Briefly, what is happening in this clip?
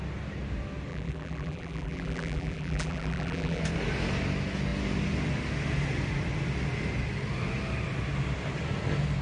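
Steady low mechanical rumble of background motor-vehicle noise.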